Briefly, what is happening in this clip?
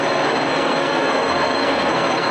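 Monarch 18 CBB engine lathe running empty at its top spindle speed of 487 RPM: a steady whir from the headstock with a thin, steady high whine.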